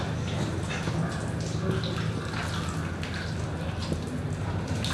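Wet flood silt being scooped and scraped off a floor by hand, with small squelches, splashes and scrapes, and a sharp knock near the end.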